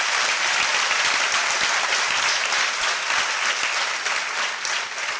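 Large audience applauding, a sustained round of clapping that begins to thin out near the end.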